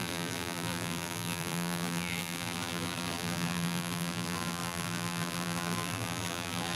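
A steady low motor hum throughout, with a few faint, short, falling high chirps and a brief hiss about two and a half seconds in.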